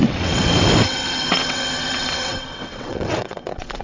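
A harsh, loud screech with several steady high ringing tones over a noisy hiss, cutting off about two and a half seconds in, with a sharp click in the middle of it. Quieter noise and scattered clicks follow.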